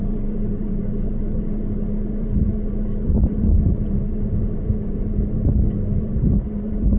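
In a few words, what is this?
car engine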